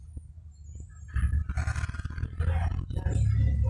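Handling noise on a phone microphone: a low rumbling and rustling that comes in about one and a half seconds in and grows louder toward the end, over the background hubbub of a busy store.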